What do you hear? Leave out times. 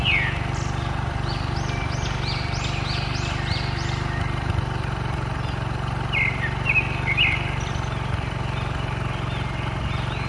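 Birds calling in scattered bursts of quick, high chirping notes over a faint, steady low hum.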